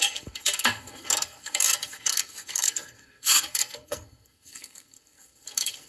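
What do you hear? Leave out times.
Socket ratchet clicking in quick runs of sharp ticks with short pauses between, as mounting bolts are cranked tight.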